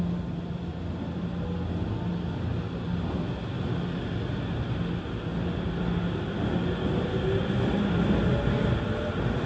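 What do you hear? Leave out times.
E257 series electric train pulling out of the platform and gathering speed. Its motors give a whine that climbs in pitch, under growing wheel-on-rail running noise. The noise is loudest as the cars pass.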